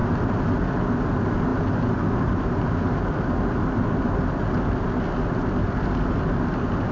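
Steady road noise inside a moving car's cabin: engine hum and tyre rumble, low and unchanging.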